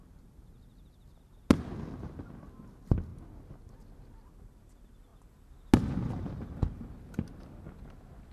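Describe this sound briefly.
Aerial firework shells bursting.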